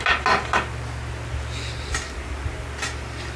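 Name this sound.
metal rods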